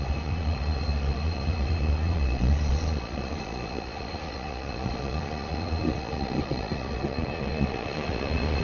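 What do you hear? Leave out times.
Three XR class diesel locomotives hauling a grain train, their engines running with a deep, steady rumble as they approach slowly.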